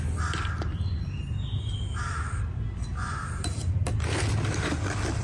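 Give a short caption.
Crows cawing.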